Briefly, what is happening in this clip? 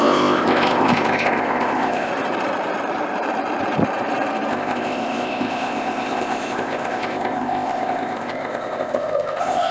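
Sur-Ron Light Bee X electric dirt bike under way: a steady electric motor and drivetrain whine whose pitch shifts a little with the throttle, over a continuous rush of wind and tyre noise.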